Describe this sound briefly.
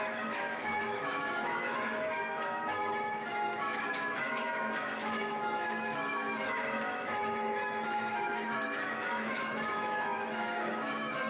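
Church tower bells being change-rung, full-circle, one bell striking after another in an unbroken, rapid sequence of overlapping ringing tones.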